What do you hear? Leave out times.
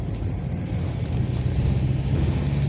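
Engine and road noise heard from inside the cabin of a moving GAZ Next minibus.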